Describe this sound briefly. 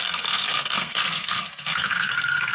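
Glass marbles rolling and clattering down a plastic marble run, rattling through the tracks and clinking as they drop into the catch tray.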